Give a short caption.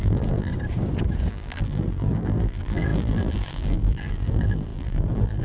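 Mountain bike descending fast on a dirt trail: wind buffeting the microphone over a steady rumble of tyres on dirt, with frequent rattles and knocks from the bike over bumps.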